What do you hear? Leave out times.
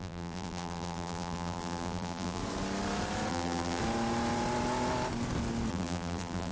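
Vintage race car's engine at racing speed, heard from an onboard camera.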